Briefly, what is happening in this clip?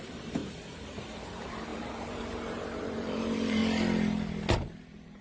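Turbocharged Ford 2.2 four-cylinder diesel idling, a steady hum that grows louder toward the driver's door.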